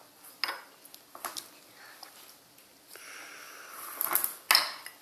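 Blue plastic toy rolling pin knocking and rolling on a wooden table as play dough is flattened: a few light knocks, then about a second and a half of rustling noise and two louder knocks near the end.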